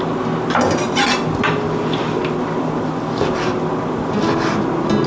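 Raw bacon slices and a chef's knife being handled on a wooden cutting board: a few sharp knocks and clinks between a half and one and a half seconds in, then soft rubbing and light taps, over a steady low hum.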